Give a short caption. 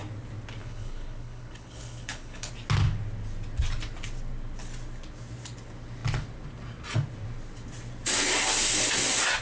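Scattered clicks and knocks of trading cards and small objects being handled on a desk.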